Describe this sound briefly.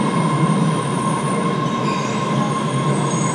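MBTA Red Line subway train pulling into the station and standing at the platform.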